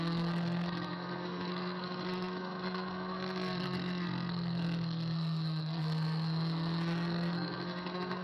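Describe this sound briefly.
Motorcycle engine running under way at a steady cruising speed, its pitch drifting slowly up and down.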